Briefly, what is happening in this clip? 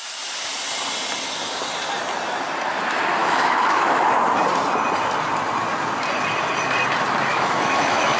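Electric tramcar running past close by on the track.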